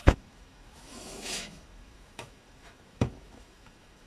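Scissors snipping through yarn: a few short sharp clicks, the clearest near the start and about three seconds in, with a soft rustle of the crocheted piece being handled in between.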